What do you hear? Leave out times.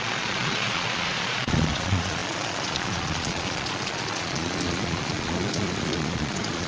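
Heavy rain pouring steadily, a dense even hiss.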